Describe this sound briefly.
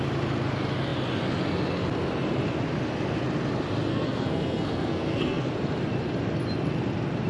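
Street traffic heard from a moving motorbike: a steady mix of motorbike and car engines and road noise.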